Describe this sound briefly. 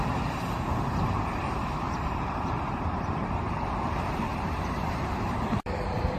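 Jet airliner engines rumbling as an Airbus A321 comes in low to land.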